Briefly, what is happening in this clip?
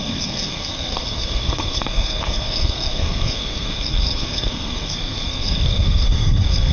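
Insects chirping in a steady high drone.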